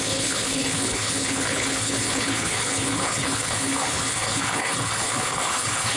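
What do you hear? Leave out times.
A machine's motor running steadily: a constant hum with an even hiss over it.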